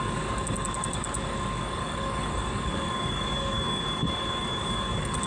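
Iwasaki's grass cicada (Mogannia minuta), Japan's smallest cicada, singing: a steady high buzz, broken twice by short runs of fast pulsing at about ten pulses a second.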